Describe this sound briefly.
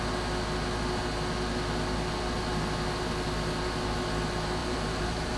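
Steady electrical machine hum in a welding shop.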